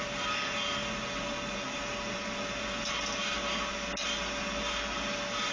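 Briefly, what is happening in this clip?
Steady hum and hiss with a few faint short clicks.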